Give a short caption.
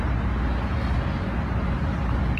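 Steady road traffic noise, a continuous low rumble with no distinct events.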